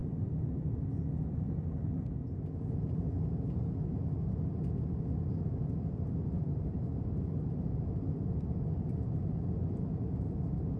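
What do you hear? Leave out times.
Steady cabin noise inside an Airbus A350-900 in flight: a constant, deep rumble of airflow and its Rolls-Royce Trent XWB engines.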